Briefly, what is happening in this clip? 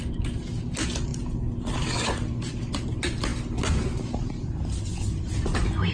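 Kittens batting and clawing at a flat cardboard packing insert on a wooden floor: irregular scratches, scrapes and taps of claws on cardboard, with a few sharper ones.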